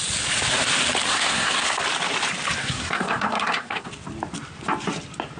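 Boiled noodles and their hot water poured from a large metal pot into a net-lined bamboo basket to drain, the water rushing and splashing through for about four seconds. A run of knocks and clinks follows near the end.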